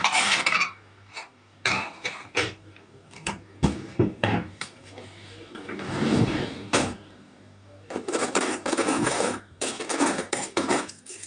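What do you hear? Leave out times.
Ceramic plates clinking against each other as they are taken from a stack. Later comes a run of metal cutlery rattling in a kitchen drawer as spoons and forks are picked out.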